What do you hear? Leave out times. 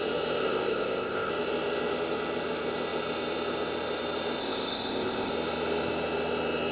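Valve grinding machine running, its green silicon carbide stone spinning while an oiled diamond dresser makes one light dressing pass across it: a steady hiss over a motor hum.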